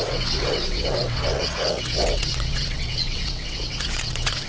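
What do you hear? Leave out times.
Tropical riverbank ambience.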